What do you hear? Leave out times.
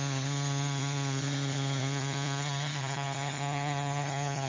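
Husqvarna 390XP two-stroke chainsaw running at full throttle while cutting lengthwise through a large log.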